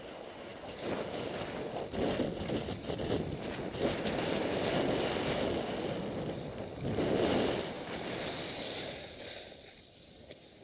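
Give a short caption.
Skis sliding and scraping over packed snow, with wind rushing over the camera's microphone.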